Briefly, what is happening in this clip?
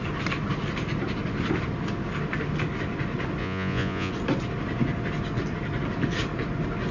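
A Pembroke Welsh corgi panting steadily, with scattered light clicks and taps and a faint steady hum underneath.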